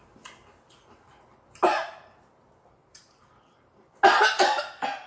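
A woman coughing while eating: one cough about two seconds in, then a harder run of three or four coughs near the end. She later puts it down to the spicy seasoning catching in her throat. Faint chewing clicks at the start.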